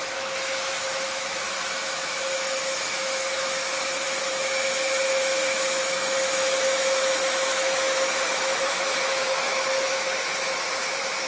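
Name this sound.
turboprop aircraft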